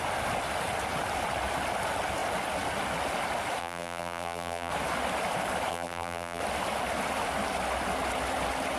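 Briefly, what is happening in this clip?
Shallow river running over rocks in small rapids.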